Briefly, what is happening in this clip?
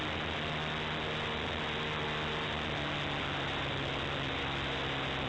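OS FS-120 Surpass III pumped four-stroke glow engine of an RC Corsair model running hard in flight, heard close up from on board with a loud rush of noise. Its note drops and rises again as the throttle changes.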